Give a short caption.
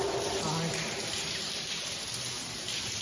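Water dripping and trickling in a mine tunnel, a steady hiss of falling drops.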